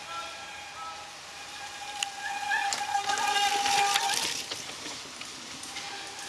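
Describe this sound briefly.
Mountain bikes coming down a dirt trail and past close by, one after another, with tyres on the dirt and the bikes rattling.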